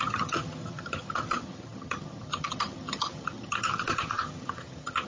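Computer keyboard being typed on: quick clusters of keystrokes with short pauses between them.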